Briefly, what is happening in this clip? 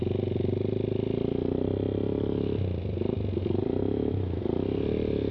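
Suzuki Satria FU 150 carburettor-model single-cylinder engine pulling away and accelerating.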